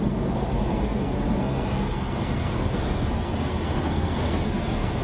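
A vehicle's engine and road noise heard from inside the cabin while driving: a steady low drone that cuts in suddenly at the start.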